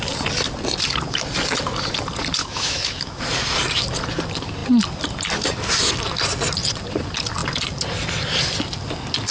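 Eating sounds: biting and chewing meat off beef rib bones, with frequent sharp smacks and crunches.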